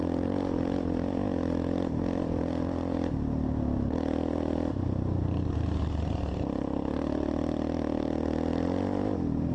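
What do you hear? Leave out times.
Sport quad (ATV) engine running under load while riding, its pitch rising and dropping several times with throttle and gear changes, with clatter from the rough ground.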